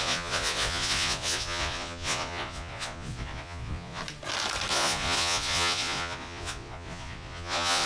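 Plastic bag of shredded cheese crinkling as it is pulled open and shaken out, in three bouts of rustling.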